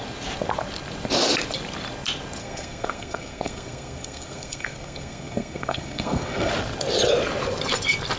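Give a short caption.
Close-up mouth sounds of a person eating beef pho rice noodles: chewing, with many scattered sharp clicks.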